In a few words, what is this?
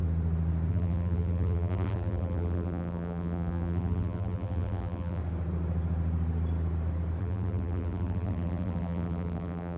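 machinery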